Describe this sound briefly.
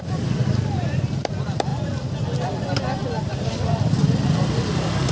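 Heavy knife chopping through mubara (trevally) on a wooden chopping block: repeated sharp knocks at irregular intervals, heard over crowd chatter and a steady low hum.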